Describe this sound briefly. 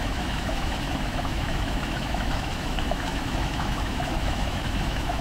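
Water of a small waterfall running steadily over rocks: a thin flow, low in water at this time of year.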